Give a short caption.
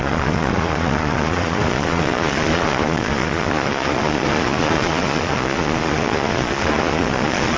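Wind buffeting the microphone of a camera on a moving snowmobile, with the snowmobile's engine and track running underneath at speed.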